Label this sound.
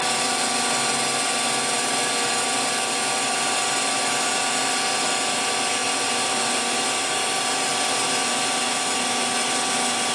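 CNC mill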